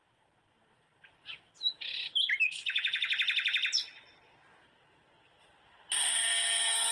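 Birds chirp, then a fast trill runs for about a second. About six seconds in, a small motor in a toy diesel-engine pumping set switches on suddenly and runs with a steady, high-pitched whine.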